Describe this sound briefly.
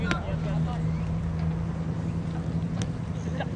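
Football players shouting and calling to each other during play.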